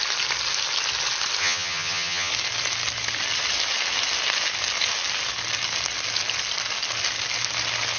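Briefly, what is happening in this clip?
Tofu cubes frying in hot oil in a shallow pan.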